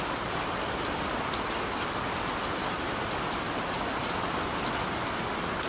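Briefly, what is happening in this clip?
Gentle, steady rain: an even hiss with scattered sharp drop ticks throughout.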